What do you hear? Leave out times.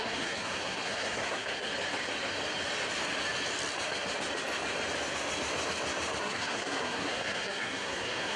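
Freight train of coal hopper cars rolling past, with steel wheels clacking on the rails and a steady rumble that holds at an even level throughout.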